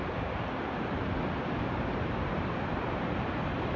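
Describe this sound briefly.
Large oil refinery fire burning at a distance: a steady, even rushing noise with no bangs or separate events.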